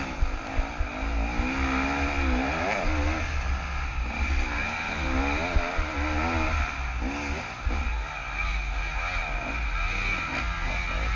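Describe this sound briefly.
KTM 300 two-stroke dirt bike engine revving up and down as it is ridden through a woods trail.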